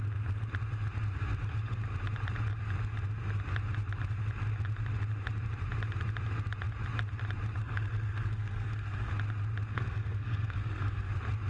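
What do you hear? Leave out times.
AT-S artillery tractor's 39-litre V12 diesel running steadily as the tracked tractor drives, heard loud from inside the cab, with the rattle of its tracks and running gear over the engine note.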